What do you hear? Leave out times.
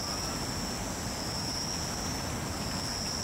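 Insects in the meadow chirring in a steady high chorus that pulses gently.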